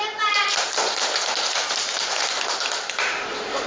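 A child's voice briefly, then a classroom of young children clapping together in a quick patter for about two and a half seconds, thinning out near the end.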